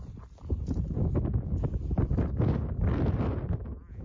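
Wind rumbling on the phone's microphone, with footsteps crunching in snow, louder from about a second in.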